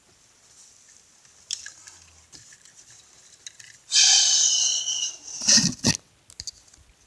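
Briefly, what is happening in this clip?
Phone microphone handling noise.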